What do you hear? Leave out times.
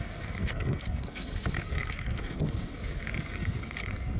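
Bicycle rolling along a paved lane, with a steady rumble of tyres and wind buffeting the GoPro microphone.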